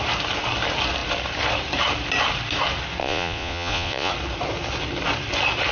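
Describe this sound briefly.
Jaggery syrup and grated coconut bubbling and sizzling in a nonstick frying pan while a wooden spatula stirs and scrapes it, cooking off the last of the water.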